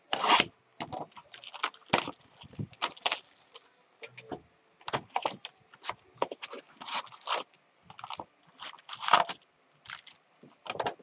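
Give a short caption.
Cardboard trading-card box being opened and its wrapped card packs pulled out and stacked: irregular scraping, rustling and tapping of cardboard and pack wrappers.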